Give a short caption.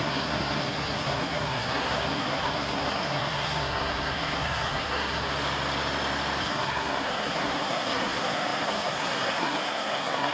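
Steiger 4WD tractor's Cummins 350 Big Cam inline-six diesel running steadily as the tractor moves about.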